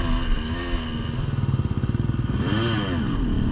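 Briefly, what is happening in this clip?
Dirt bike engine being ridden hard.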